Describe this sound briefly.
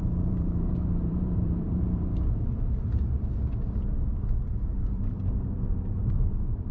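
Cabin sound of an Audi A6 C6 3.2 FSI quattro driving on track: the V6 engine running over a deep road and tyre rumble.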